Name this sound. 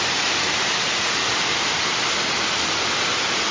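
waterfall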